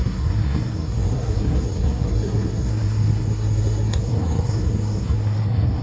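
A putter strikes a golf ball with a single sharp click about three and a half seconds in. Under it, insects chirp in a regular rhythm over a steady low rumble.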